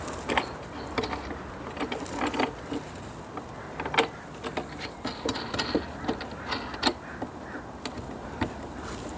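Metal pole and mounting hardware being handled and fastened by hand: irregular metallic clicks, knocks and scraping, with a few sharper knocks among them.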